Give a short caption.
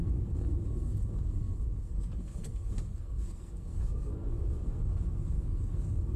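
Car cabin noise while driving: a steady low rumble of engine and tyres on the road.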